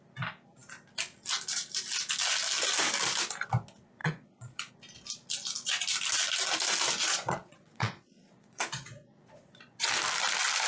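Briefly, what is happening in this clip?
2018-19 Panini Prizm basketball cello packs being handled and opened by hand.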